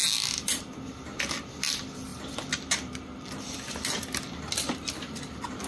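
Nylon zip ties being pulled tight, with a short ratcheting zip just after the start, followed by scattered small clicks and taps as the ties and rubber strip are handled.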